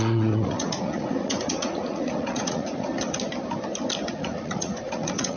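Typing on a computer keyboard: a quick, irregular run of key clicks as a line of text is typed.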